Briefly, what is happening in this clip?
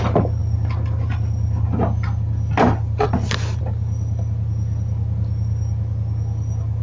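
Scattered clicks and knocks from a CRT television's circuit boards and connectors being handled and fitted back together on a wooden bench, over a steady low hum.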